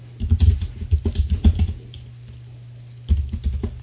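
Typing on a computer keyboard: a quick run of keystrokes for about a second and a half, then a shorter cluster of keystrokes near the end.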